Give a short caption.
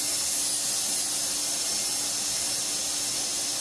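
Dental handpiece with a #2 round bur running with a steady high whine as it cuts an access cavity into a plastic typodont incisor.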